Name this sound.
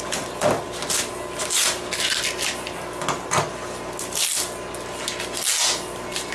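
plastic sheet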